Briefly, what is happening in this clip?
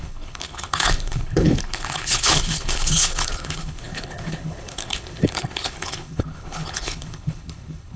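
A trading-card pack wrapper being torn open and crinkled by gloved hands.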